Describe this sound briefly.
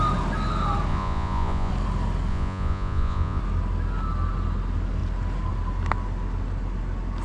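Car engine idling with a steady low rumble while the frosted car defrosts.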